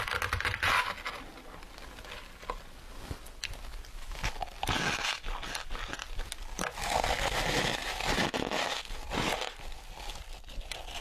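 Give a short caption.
Matcha-dusted shaved ice crunching as it is bitten and chewed close to a clip-on microphone, with a metal spoon scraping scoops of ice from a plastic tub. The crunches come in uneven runs of crackling and clicks.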